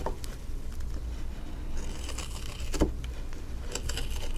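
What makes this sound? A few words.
carving knife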